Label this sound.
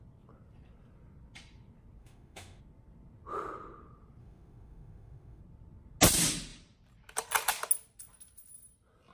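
rifle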